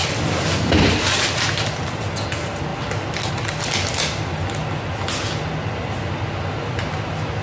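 Kitchen handling noises: one sharp knock about a second in, then scattered light clicks and rustling as items are picked up and set down on the counter, over a low steady hum.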